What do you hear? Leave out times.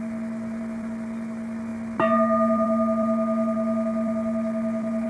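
Large singing bowl struck with a wooden striker: the ring of an earlier strike fades slowly.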